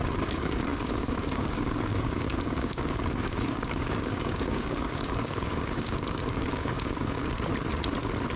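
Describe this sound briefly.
Steady rain falling, an even hiss of drops that keeps up without a break.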